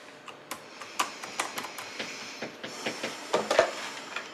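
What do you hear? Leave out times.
Typing on a laptop keyboard: quick, irregular key clicks.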